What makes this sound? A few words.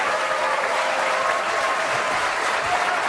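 audience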